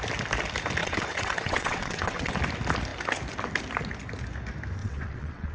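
Crowd applauding: a dense patter of hand claps that thins out and dies away about three and a half to four and a half seconds in.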